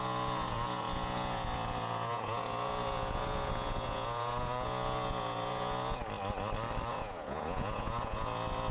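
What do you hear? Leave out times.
CDI-ignition two-stroke chainsaw running continuously at high revs.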